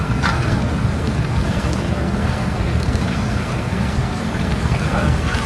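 Water sloshing and trickling as a plastic ATV body panel is pushed down through the film into a hydrographic dip tank, over a steady low rumble.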